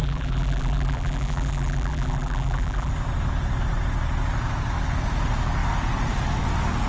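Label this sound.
diesel engine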